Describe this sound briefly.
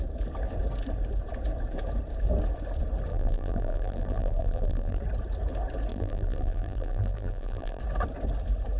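Muffled underwater water noise picked up by a diving camera.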